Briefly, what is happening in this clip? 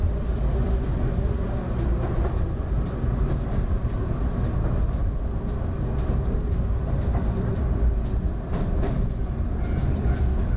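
Diesel railcar running, heard from inside near the cab: a steady low engine and rail rumble.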